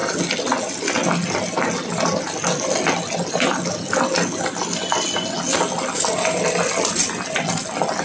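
Thick taro root gravy boiling in a pot: a steady run of small bubbling pops and blips.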